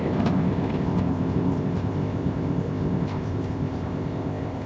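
Mercedes-Benz Citaro C2 city bus idling at a stop, its engine running steadily.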